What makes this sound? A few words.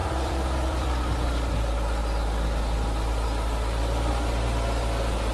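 motor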